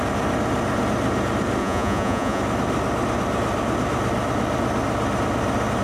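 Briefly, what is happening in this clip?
Class 43 HST diesel power car idling steadily, heard up close at the platform.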